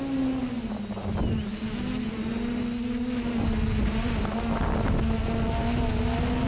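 Multirotor drone's electric motors and propellers humming steadily as it lifts off and climbs, with a slight dip in pitch about half a second in. Wind rumbles on the microphone.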